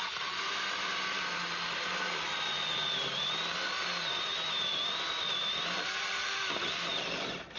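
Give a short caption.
Power saw cutting a piece of firewood, its motor whine wavering in pitch as it works under load.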